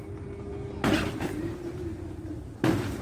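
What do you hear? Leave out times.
Blade chopping into a banana plant's trunk to fell a bunch of kepok bananas: four sharp blows.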